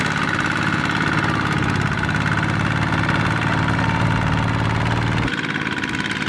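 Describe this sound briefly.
Diesel engines of Kubota two-wheel walking tractors running steadily while they pull trailers loaded with rice sacks.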